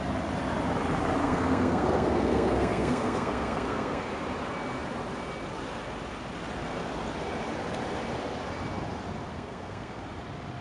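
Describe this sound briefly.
Road traffic noise.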